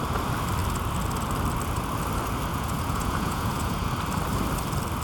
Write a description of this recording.
tent at the beach, fluttering strap, sound of the north sea, (Sony PCM D50, DPA4060)